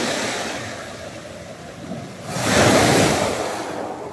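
Sea waves breaking and washing up the beach. One wash fades over the first second, then a louder wave breaks about two and a half seconds in, swells and dies away over about a second and a half.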